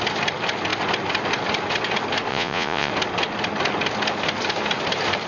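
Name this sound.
corn shredder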